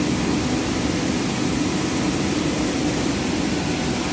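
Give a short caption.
Steady din of palm oil mill machinery running, with the rotating drum thresher turning as it strips fruit from the bunches; an even low drone with faint steady tones.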